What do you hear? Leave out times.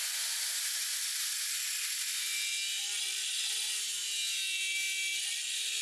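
Continuous scraping and rubbing of a hand or power tool working on the old ShKAS machine gun's parts during its restoration.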